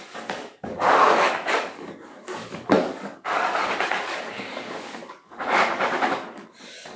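Cardboard packaging scraping and rustling in several uneven bursts as the flaps and inner cardboard of a laptop box are pulled and worked loose.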